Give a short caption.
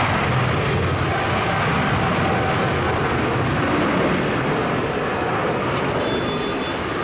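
Jet engine noise from a Lufthansa Boeing 747-8, a loud steady roar that slowly fades.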